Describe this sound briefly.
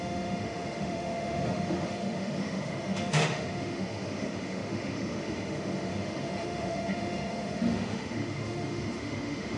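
Steady machinery hum with a faint, even whine, broken by two sharp knocks.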